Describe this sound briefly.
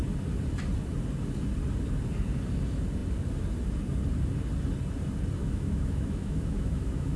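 Steady low room rumble.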